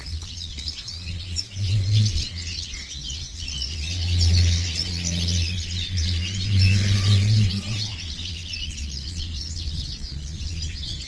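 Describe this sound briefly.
Outdoor ambience.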